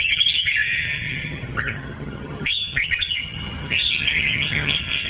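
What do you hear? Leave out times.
Red-whiskered bulbul singing in a cage.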